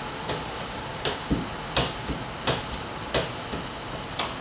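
Irregular sharp clicks or taps, roughly one or two a second, over a faint steady hiss.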